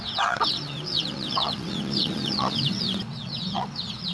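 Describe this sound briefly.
A brood of young chicks peeping rapidly and continuously, many short falling cheeps overlapping, with short clucks from an adult chicken among them.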